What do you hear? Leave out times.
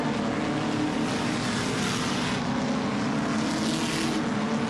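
Stock cars racing around a short oval, a steady engine drone from the pack.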